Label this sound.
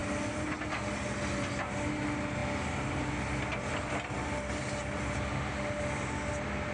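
excavator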